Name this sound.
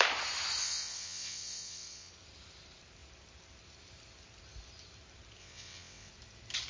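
air rifle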